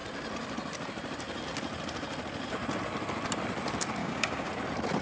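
Power Wheels Dune Racer ride-on toy car driving on asphalt: its hard plastic wheels rolling and its electric drive motors and gearboxes running make a steady rough noise with a few small clicks. The noise cuts off suddenly shortly before the end.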